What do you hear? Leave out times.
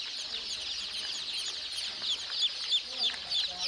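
A large crowd of young chicks peeping all at once, a dense, continuous chorus of high-pitched cheeps.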